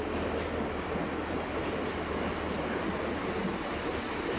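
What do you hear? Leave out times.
Freight train of bogie hopper wagons rolling past close by behind a GBRf Class 66 diesel locomotive, with a steady rumble and clatter of wheels on rail.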